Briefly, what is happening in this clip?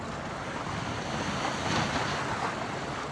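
Wind on the microphone and the steady rush and splash of choppy sea around a Tornado racing catamaran under sail.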